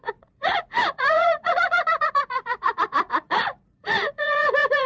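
A woman laughing hysterically in rapid, closely spaced bursts, turning near the end into one long, slowly falling wail.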